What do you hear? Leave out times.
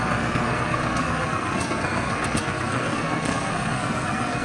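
Mahindra 555 DI tractor's diesel engine running steadily while it drags a rear leveling blade loaded with soil.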